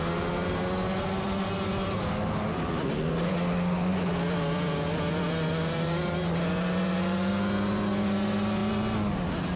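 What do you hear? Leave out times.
A 125cc micro sprint car engine running hard at high revs under racing load. Its pitch dips and climbs back several times over the stretch as the car goes through the turns.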